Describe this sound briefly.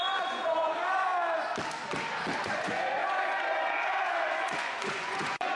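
Gym crowd of spectators talking and shouting over one another, with a basketball bouncing on the wooden court and occasional sharp thuds.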